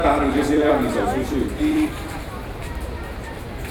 Executive Yuan, Taiwan - Occupied Executive Yuan
Protest, University students gathered to protest the government, Occupied Executive Yuan
Binaural recordings